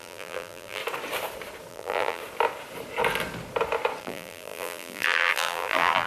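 Handling noise from a Bell Broozer motorcycle helmet being turned over in the hands: scattered rustles, light scrapes and taps of the shell and its fittings, with a louder rustle about five seconds in.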